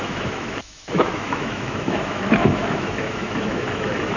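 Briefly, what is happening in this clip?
Low murmur and stir of a crowd in a hall, heard through the hiss and crackle of an early-1930s optical film soundtrack.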